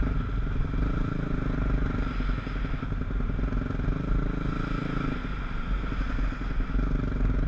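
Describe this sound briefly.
Dirt bike engine running under the rider, its pitch rising and falling with the throttle along the trail.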